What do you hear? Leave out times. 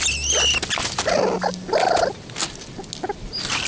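Banded mongooses calling as they mill about: a high wavering chirp.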